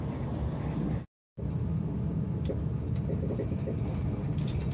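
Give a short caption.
Passenger train running, heard from inside the carriage.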